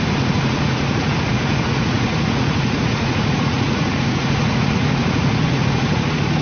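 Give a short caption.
Sawmill band saw running steadily, its blade sawing a squared gmelina (white teak) log into boards.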